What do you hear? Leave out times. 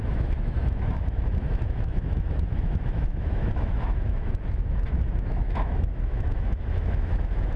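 A vehicle's engine and tyres make a steady low rumble while driving on a rough, broken road, heard from a camera on the bonnet. Short knocks and rattles come from bumps.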